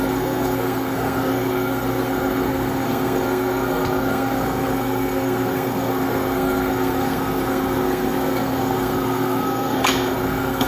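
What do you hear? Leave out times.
Steady electrical hum of an idle vertical machining center, several even tones held at a constant level.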